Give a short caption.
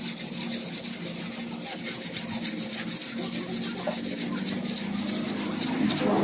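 Sandpaper rubbed by hand in quick back-and-forth strokes over the painted steel of an old almirah door, scuffing the old paint before repainting.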